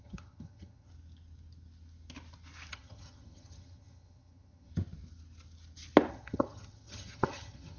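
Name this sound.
sponge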